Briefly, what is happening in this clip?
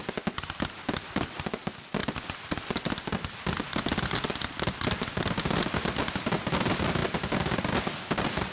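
Aerial fireworks display.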